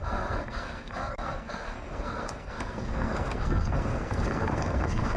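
A mountain-bike racer panting hard, about two breaths a second, over wind rumble and the rattle and clicks of the bike on rough, stony ground, picked up by a camera on the bike or rider.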